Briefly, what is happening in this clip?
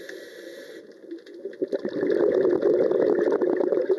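Scuba diver breathing through a regulator underwater.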